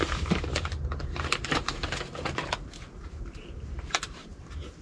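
Soft clicks and rustles of small things being handled, with one sharper click about four seconds in, over a low hum that fades after the first second and a half.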